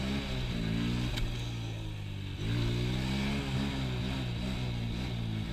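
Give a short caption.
Honda TRX90 ATV's small single-cylinder four-stroke engine accelerating hard through the gears.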